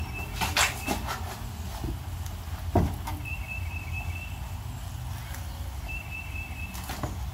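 A few sharp knocks and faint clatter from objects being handled, with a bird outside repeating a short high trill three times.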